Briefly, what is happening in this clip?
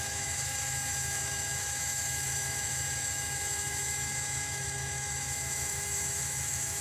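Electric winch on a stuck Lada 4x4 (Niva) running steadily with a high motor whine over a low hum as it pays out cable.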